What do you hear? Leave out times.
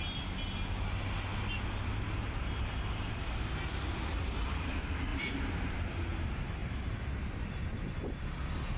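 Steady road traffic on a rain-wet city flyover: motorbikes, buses and auto-rickshaws passing, with a continuous low rumble and the hiss of tyres on wet tarmac.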